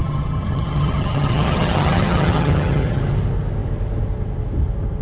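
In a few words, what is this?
car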